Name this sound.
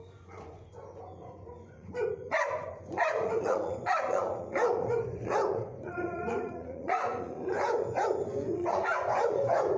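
dog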